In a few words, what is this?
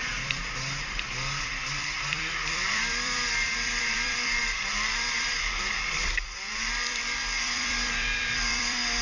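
snowmobile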